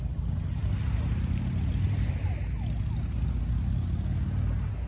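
Steady low rumble of wind buffeting the microphone on an open beach, with faint distant voices.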